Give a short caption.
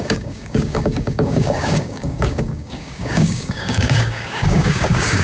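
Irregular light knocks, clicks and rustling from hands working the black rubber condensate hoses and wiring inside a gas furnace cabinet.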